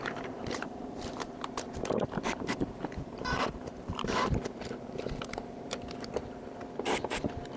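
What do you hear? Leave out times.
Handling clicks and taps of small metal hangers, fasteners and tools on a wooden workbench, with short runs of a Makita 18V cordless impact driver fastening sawtooth hangers to a board. A faint steady hum runs underneath.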